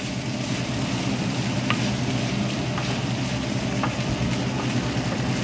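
Chopped roast pork sizzling as it fries in its own fat in a nonstick pan, with a wooden spatula stirring through it and lightly knocking the pan a couple of times.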